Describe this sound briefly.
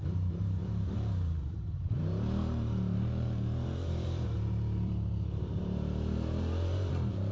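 Motorcycle engine heard from the rider's seat, repeatedly accelerating and easing off, its pitch rising and dropping with each throttle change, over a steady rush of wind and road noise.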